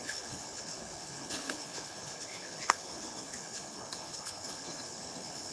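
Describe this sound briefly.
Steady high-pitched drone of insects in the forest undergrowth.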